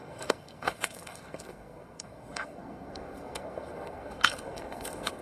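Scattered sharp clicks and knocks of an AR-style long gun being handled, irregular and a second or so apart, the loudest about four and a half seconds in.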